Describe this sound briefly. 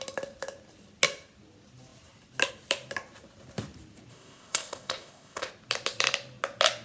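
Yellow plastic pop tube fidget toy being stretched and squeezed.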